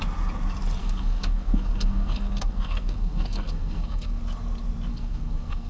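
A person chewing a mouthful of sandwich, with soft scattered mouth clicks and smacks over a low steady hum.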